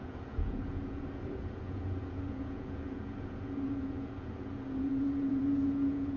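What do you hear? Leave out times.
Westinghouse hydraulic elevator running, heard from inside the car.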